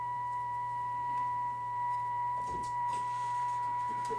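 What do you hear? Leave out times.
Steady, pure test tone from an RCA T62 tube radio's speaker: the signal generator's modulated 455 kc signal being received during IF alignment.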